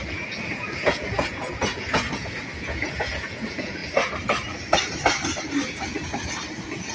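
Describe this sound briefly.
Freight train tank cars rolling past: a steady rumble of steel wheels on rail with repeated sharp clacks, some bunched together, as the wheel sets pass over the track.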